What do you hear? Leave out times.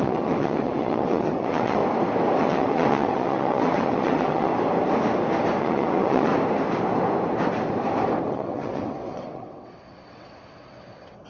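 Trains crossing a steel truss railway bridge.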